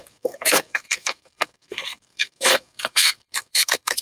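Scissors cutting printed paper cards: a quick, irregular run of short snips and paper rustles.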